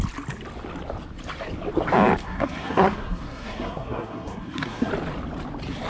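Kayak paddle strokes splashing in the water, the two loudest splashes about one and a half and two and a half seconds in, over a low rumble of wind on the microphone.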